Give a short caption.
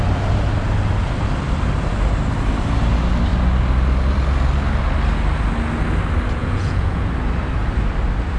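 Steady rumble of a road vehicle on the move.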